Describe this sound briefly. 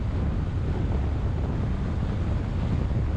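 Steady low rumble of wind buffeting a car-mounted camera's microphone, mixed with the road noise of the car driving along a paved lane.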